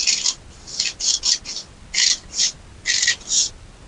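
Scissors cutting through a sheet of glossy magazine paper: faint, short snips, about a dozen over the few seconds.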